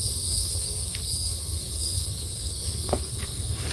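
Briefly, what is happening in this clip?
Steady high-pitched chorus of insects singing, over the low rumble of an airplane passing overhead that slowly fades away.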